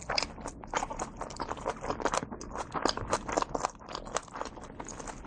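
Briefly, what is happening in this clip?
Close-miked chewing of a fried shrimp dumpling: a fast, dense run of crisp crunching clicks from the fried wrapper.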